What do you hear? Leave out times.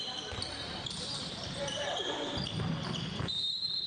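Handball game play on an indoor wooden court: the ball bouncing and thudding on the floor, with frequent short high-pitched squeaks of shoes and players' voices calling out.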